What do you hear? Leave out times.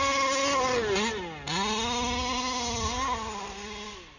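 HPI Baja 5T 1/5-scale petrol RC truck's two-stroke engine running under throttle, the revs rising and falling as it is driven across grass.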